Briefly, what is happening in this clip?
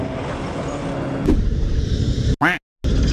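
Motorcycle riding sound: steady wind rush and engine noise, as picked up by a camera on a moving bike.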